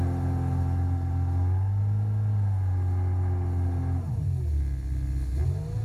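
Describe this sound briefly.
Jet ski engine running under way, its pitch rising and falling again and again as the throttle is opened and eased off through the bends.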